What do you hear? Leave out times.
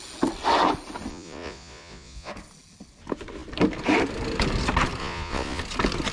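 Mountain bike ridden over rough, rocky trail: irregular knocks and rattles from the tyres and bike over a low rumble.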